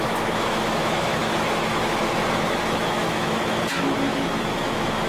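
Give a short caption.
Steady whirring hum of an electric fan running.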